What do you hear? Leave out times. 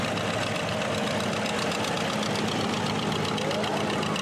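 Engines of vintage farm tractors running steadily at low speed as they roll past in a line.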